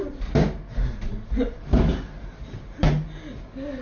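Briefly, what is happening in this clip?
Inflated rubber balloons being batted by hand.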